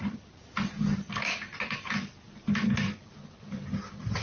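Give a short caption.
Irregular light clicks and taps of small metal parts against a metal bracket and plywood plate, as a screw is turned in by hand while fitting an angle grinder mount.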